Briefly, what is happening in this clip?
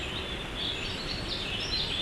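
Songbird chorus, many short overlapping chirps and trills.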